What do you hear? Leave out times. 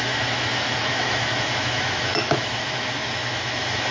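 Ender 3 V2 3D printer's cooling fans running steadily with a low hum. Over this come five sharp double clicks at irregular intervals as the rotary control knob is pressed to move through the screen menus.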